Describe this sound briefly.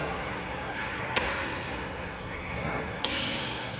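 Badminton rackets striking a shuttlecock during a rally.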